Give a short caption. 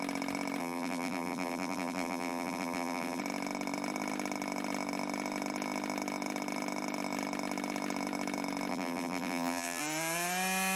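Webra Silverline .61 two-stroke model glow engine driving an 11x7 propeller. It runs steadily at low speed.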